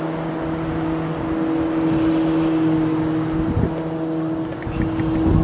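An engine running at a steady, unchanging pitch, with a few knocks near the end.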